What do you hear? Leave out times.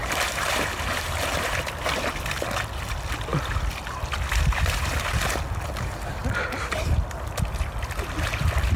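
St Bernard sloshing and splashing in a shallow muddy puddle as it rolls and shifts about, in irregular wet bursts.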